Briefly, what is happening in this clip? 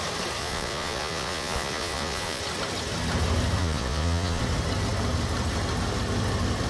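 1965 Ford Thunderbird's 390 V8 running at idle, a steady low engine note.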